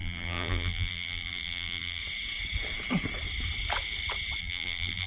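Night chorus of insects and frogs in the rice paddies: several steady, high-pitched buzzing trills that go on unbroken, over a low rumble. A few faint clicks come about three and four seconds in.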